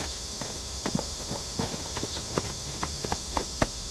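Irregular footsteps and scuffing on a hard surface, several short knocks a second, over a steady high-pitched hiss.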